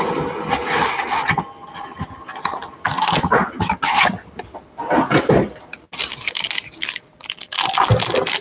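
A cardboard trading-card box being handled and opened, then a foil card pack crinkling in the fingers: irregular clicks and rustles, turning to denser crinkling in the second half.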